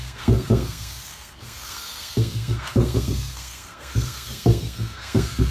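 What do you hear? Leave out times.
A pad of fine 0000-grade steel wool rubbed back and forth over a wooden tabletop, working paste wax into the wood. The strokes come in quick, uneven runs, each with a scratchy hiss and a low knock of the hand on the table.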